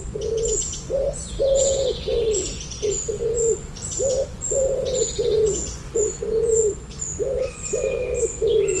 In the Brabant-Wallon rural landscape, the irritating shouts of two Spotted Flycatchers, discussing between them. At the beginning, there's a few sound of agricultural works. After, the birds you can hear are [french name and english name] :
Gobemouche gris (Spotted Flycatcher) - tsii tsii tsii.
Troglodyte mignon (Eurasian Wren) - tac tac tac tac
Pic vert (European Green Woodpecker)
Buse variable (Common Buzzard) - yerk, yeerk.
It's great to listen the Common Buzzard, as it's not so easy to record it, it's a very moving bird of prey.